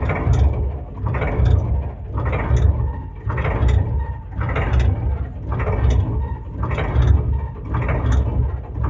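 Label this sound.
toy motor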